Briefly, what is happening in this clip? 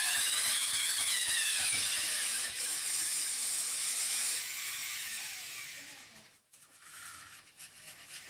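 LEGO Mindstorms EV3 motors whirring through the LEGO gear trains of a six-axis LEGO robotic arm, with the motor whine rising and falling in pitch as the joints speed up and slow down. The whirring stops briefly a few times as the arm pauses between moves.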